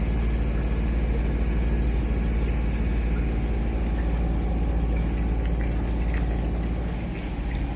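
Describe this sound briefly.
A sailing boat's engine running steadily as the boat motors along under way, a deep, even hum.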